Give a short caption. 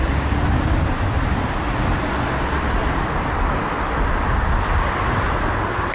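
City road traffic.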